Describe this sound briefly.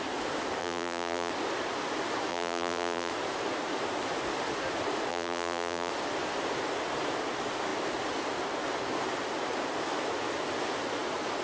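Steady rush of whitewater pouring through a river hole and breaking over a standing wave.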